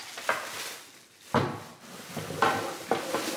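Paper wrapping crinkling and rustling as a heavy wooden cutting board is handled and unwrapped, with a sharp knock about one and a half seconds in.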